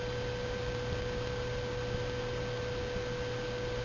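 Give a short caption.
A steady hum: one unchanging mid-pitched tone with a fainter higher overtone above a low hum and faint hiss.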